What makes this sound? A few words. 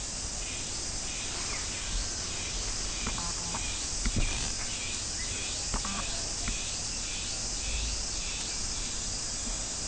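insects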